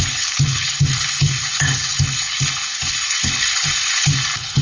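A steel pestle pounding garlic cloves and green chillies in a steel mortar, with an even run of dull thuds at about two or three strikes a second. A steady frying sizzle runs behind it.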